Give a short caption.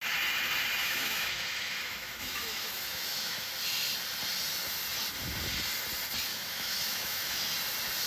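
Laser head working along a square steel tube, with a loud, steady hiss of gas from the nozzle.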